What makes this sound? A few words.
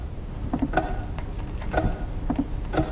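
clock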